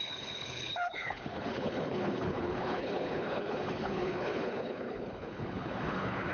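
ALn 663 diesel railcar sounding a horn tone that cuts off about half a second in, then running past close by with loud engine and wheel-on-rail noise.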